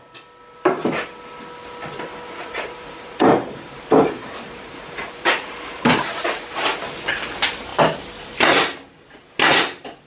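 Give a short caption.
A string of sharp wooden knocks as pallet boards are handled and fitted to the coop's frame.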